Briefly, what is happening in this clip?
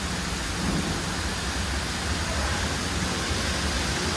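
Steady rushing and splashing of water around a ride boat in a water tunnel, with a low rumble underneath.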